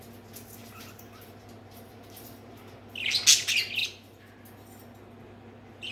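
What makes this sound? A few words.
budgerigar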